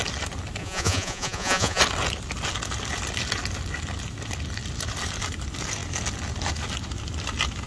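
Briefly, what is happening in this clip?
Plastic zip-top bag crinkling and rustling in irregular bursts as dough is squeezed and kneaded inside it by hand, over a steady low wind rumble on the microphone.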